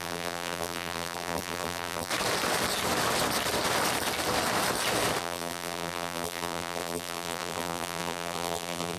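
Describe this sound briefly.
Rustling of cloth and plastic-like sheeting as towels, washcloths and a large sheet are unfolded and handled, with scattered small knocks and steps.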